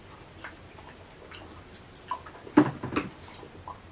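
Small scattered clicks and taps of tableware during a meal: a spoon and fork on plates and plastic cups. A louder knock comes about three seconds in.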